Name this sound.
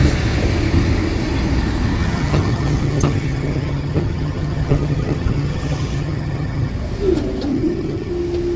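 train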